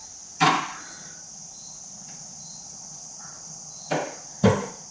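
Three short, sharp knocks, the last about four and a half seconds in the loudest, over a faint steady chirring of crickets.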